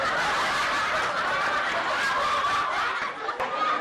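Several people chuckling and laughing together in a continuous, noisy mass.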